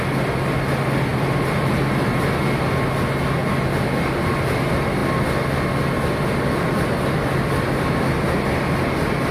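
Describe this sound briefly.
Loud, steady roar of running diesel machinery in a large container ship's engine room, with a low hum and a thin higher whine held through it.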